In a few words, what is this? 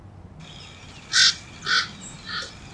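bird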